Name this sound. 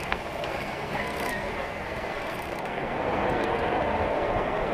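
rail trolley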